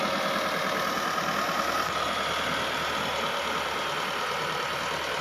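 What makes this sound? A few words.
tractor engine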